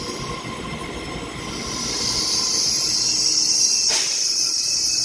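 EMU3000 electric multiple-unit train running slowly along an underground station platform with a steady rumble. About one and a half seconds in, a high steady squeal from the running gear starts and holds; a single sharp click is heard partway through.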